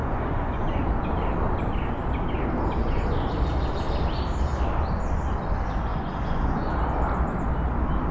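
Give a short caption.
Rustling and crackling of a food packet being handled and emptied into a steel mug, in a run of short clicks.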